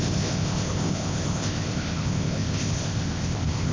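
Steady rushing outdoor background noise with a low rumble underneath, with no distinct events.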